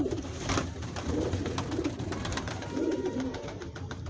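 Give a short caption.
A flock of fantail pigeons cooing, many low coos overlapping one after another, with scattered light clicks.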